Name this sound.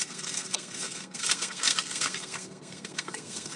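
woman's scream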